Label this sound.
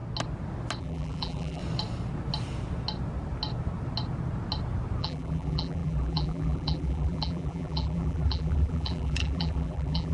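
practice pad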